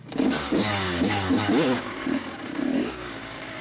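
Kawasaki KX100 two-stroke dirt bike engine revving, with people laughing over it.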